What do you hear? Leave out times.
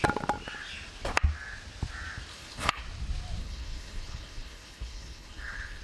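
Kitchen knife cutting through peeled bottle gourd and knocking on a wooden cutting board: about six sharp knocks at uneven intervals. A bird caws a few times in the background.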